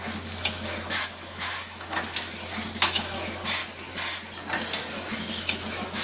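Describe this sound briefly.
Automatic waterproof-seal inserting, wire twisting, tinning and crimping machine running. A steady low hum comes from its vibratory bowl feeder, under a fast, irregular clatter of sharp mechanical clicks and clacks.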